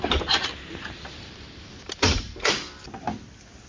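Chevrolet Corvette C6 door latch and opening mechanism: a cluster of clicks about half a second in, then two sharp clunks a little after two seconds and a lighter knock near three seconds.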